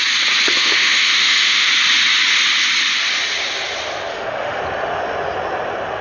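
Boeing 737-400's CFM56 jet engines on landing, heard as a loud steady hiss; about four seconds in this gives way abruptly to a lower, steady engine noise as the airliner rolls out on the runway.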